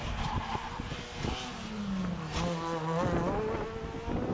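Rally car engine running hard on a special stage. Its pitch drops about two seconds in, then climbs again as it revs back up. There are sharp cracks throughout.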